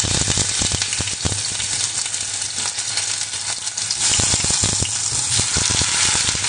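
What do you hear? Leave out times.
Whole tomatoes sizzling in hot oil in a stainless steel pan, a steady hiss with many small pops.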